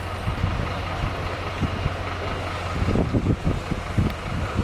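Heavy recovery crane truck's engine running steadily, with irregular low rumbles about three seconds in.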